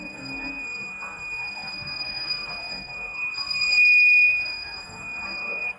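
Piezo buzzer of an Arduino rain alarm sounding one continuous high-pitched tone, the alarm that water is on the raindrop sensor. A click comes about four seconds in, when the tone grows briefly louder. Near the end the tone cuts off suddenly as the wiped-dry sensor clears the alarm.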